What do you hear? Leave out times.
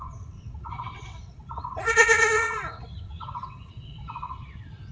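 Goat kid bleating in distress while held down for castration.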